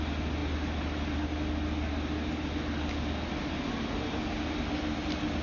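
A large engine running steadily at idle: a loud, even low drone with a steady higher hum above it.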